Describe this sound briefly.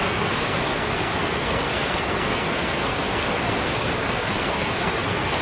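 Heavy rain falling steadily on leaves, trees and a concrete building: a dense, even hiss with scattered sharp drop hits.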